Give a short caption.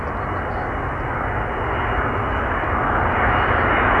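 Pratt & Whitney PW4000 turbofans of a Boeing 777-200ER landing.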